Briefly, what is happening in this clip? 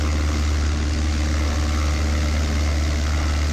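Cessna 140A's air-cooled four-cylinder Continental engine and propeller idling steadily with the aircraft standing on the ground, a constant low hum with no change in speed.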